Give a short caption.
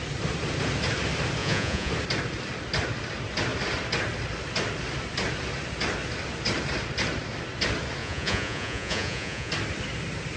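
Global 30 CNC turret punch press running: a rapid, uneven clatter of punch strokes over a steady low machine hum.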